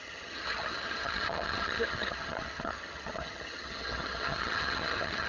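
Shallow seawater splashing and sloshing as someone wades, heard through a waterproof camera housing, with a run of irregular knocks and splashes in the middle.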